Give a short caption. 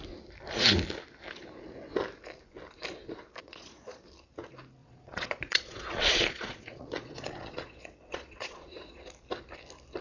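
Close-miked eating of a fried-fish and lettuce sandwich: steady chewing with wet mouth clicks and crunching bites. A few louder crunches stand out, about four of them spread through the stretch.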